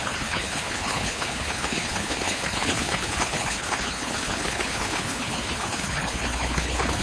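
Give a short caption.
Heavy rain falling steadily on wet pavement and a flooded street, a dense even hiss of rain with splashing.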